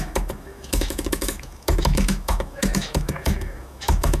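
Typing on a computer keyboard: runs of quick keystroke clicks with short pauses between them.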